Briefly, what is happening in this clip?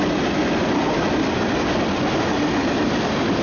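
Mixed freight cars of a fast CSX freight train (hoppers, autoracks and tank cars) rolling past: a loud, steady noise of steel wheels running on the rails.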